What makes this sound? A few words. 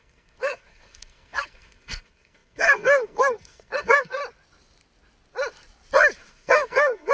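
dog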